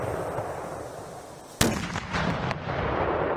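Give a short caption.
Large firework shell exploding on the ground.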